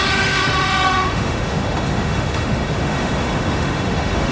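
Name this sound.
ship horn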